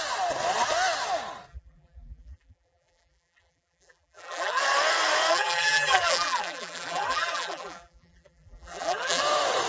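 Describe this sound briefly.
Greenworks 40-volt DigiPro brushless battery chainsaw cutting pine limbs.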